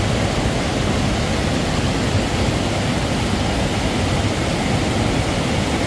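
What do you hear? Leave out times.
Steall Waterfall's tall cascade over stepped rock, a steady, full rush of falling water.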